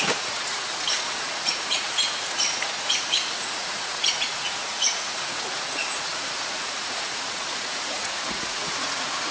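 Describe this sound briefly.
Steady hiss of rain and water, with scattered sharp drips or clicks.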